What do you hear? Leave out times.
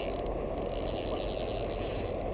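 Spinning reel being cranked with a fish on the line, its gears giving a steady, rapid ratcheting whir.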